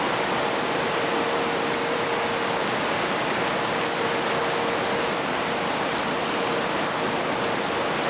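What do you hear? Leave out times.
Steady rush of turbulent water in a dam's tailwater, with a constant hum underneath.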